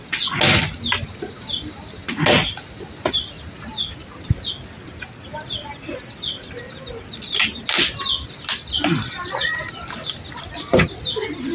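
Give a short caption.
Axe chopping firewood.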